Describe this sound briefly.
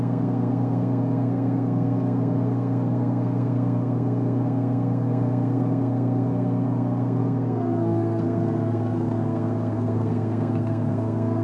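Volvo excavator's diesel engine and hydraulics running steadily, heard from inside the cab.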